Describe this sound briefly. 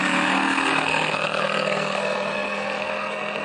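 Radio-controlled model warbird flying past.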